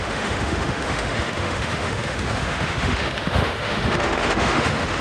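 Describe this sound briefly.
Steady wind rush on the microphone of a moving motorcycle, with vehicle and road noise beneath.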